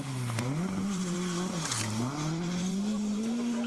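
Historic rally car engine running hard at high revs. The revs drop sharply twice, then climb and hold high and steady as the car accelerates away through the corner.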